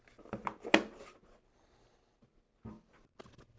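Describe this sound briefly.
Handling noise of a 3D-printed plastic torch housing being fitted together by hand.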